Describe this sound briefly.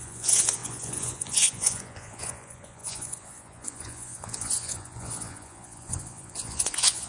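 Footsteps crunching on dry grass and fallen leaves, an irregular crackling of steps, over a faint steady low hum.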